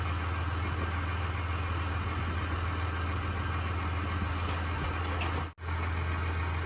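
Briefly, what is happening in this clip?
A vehicle engine idling steadily, with a strong low hum.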